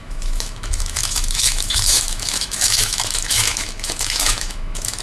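Foil wrapper of a Bowman University Chrome trading-card pack being torn open and crinkled in the hands. The crackling starts about half a second in, is loudest in the middle, and dies down near the end.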